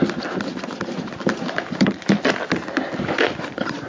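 Clay bar rubbing along a car's rear-window rubber seal and the paint beside it, making irregular scuffs and squeaks, with a few louder ones in the second half.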